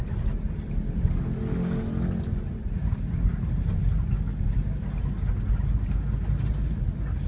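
Diesel bus engine running and road noise, heard from inside the cabin as the bus drives along: a steady low rumble.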